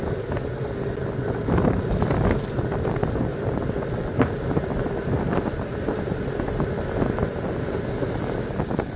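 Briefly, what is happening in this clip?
Steady rush of wind on the microphone of a bike-mounted camera, with tyre hum and small rattles from a road bike coasting down a mountain road at about 35 to 43 km/h.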